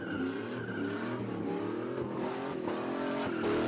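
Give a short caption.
Jeep DJ-5 postal truck's swapped Dodge 318 V8 revving hard through donuts, its pitch swinging up and down again and again, with the rear tires squealing as they spin.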